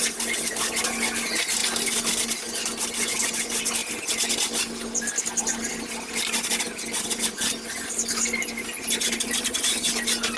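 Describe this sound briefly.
Paintbrush bristles stroking enamel paint onto a wooden board: a continuous scratchy swishing of repeated brush strokes over a faint steady hum.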